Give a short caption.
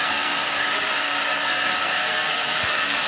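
8-axis CNC machine running a pitch-circle drilling cycle in automatic mode on a large casting: a steady machine noise with several held whining tones over a light mechanical rattle.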